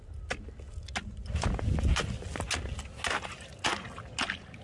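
Ice chisel stabbing down into lake ice to chip out a fishing hole: a steady run of sharp cracking strikes, about two a second, with ice chips breaking away.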